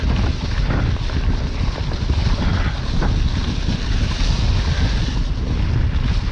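Steady wind rush on the handlebar camera's microphone as a Specialized Epic Comp full-suspension mountain bike is ridden fast along a dirt forest track, with the rumble of its tyres and a few small rattles and knocks from the bike.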